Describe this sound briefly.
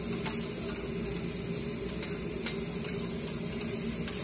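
Egg fried rice with pork sizzling on a large flat iron griddle while two metal spatulas scrape, chop and toss it, with frequent clicks and taps of metal on the plate.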